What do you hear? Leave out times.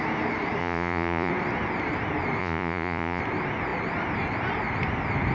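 Steady outdoor wind and road-traffic noise.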